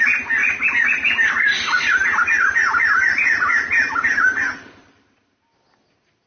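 An animal calling: a rapid run of short squawks, each falling in pitch, about three a second, that stops abruptly about five seconds in.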